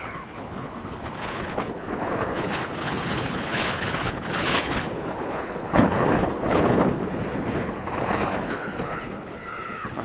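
Gusty wind buffeting the camera microphone, building over the first couple of seconds, with a sharp, loud gust about six seconds in.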